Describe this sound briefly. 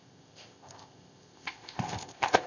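Irregular clicks, knocks and rattles as the Azio MK Retro mechanical keyboard is handled and turned over on its clear plastic packaging tray.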